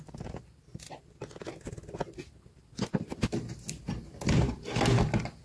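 Handling noise from a Lenovo G50's 15.6-inch LED screen panel being worked loose in its plastic lid: light scattered clicks and taps, then two louder short scraping bumps about four and a half and five seconds in as the panel is tipped forward out of the lid.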